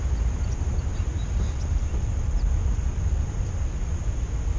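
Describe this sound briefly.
Wind rumbling on the microphone over a steady high-pitched hiss in a salt marsh.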